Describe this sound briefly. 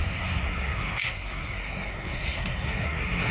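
Street ambience.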